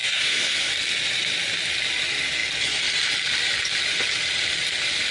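Raw chicken breasts sizzling on a smoking-hot, lightly oiled cast-iron grill pan as they are laid down with tongs. The sizzle starts sharply as a breast goes onto the pan, then holds as a steady high hiss.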